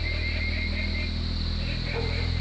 種瓜路6號, Puli Township - Early morning
Bird calls, Frogs sound, Early morning, Dogs barking
Nantou County, Taiwan, 10 June 2015, ~05:00